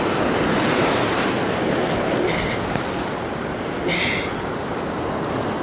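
Surf breaking and washing across a rock platform in a steady rush, with two brief high squeaks about two and a half and four seconds in.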